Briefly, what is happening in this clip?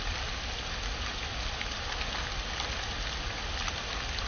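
Heavy snow falling: a steady soft hiss with many tiny faint ticks of flakes landing, over a steady low rumble.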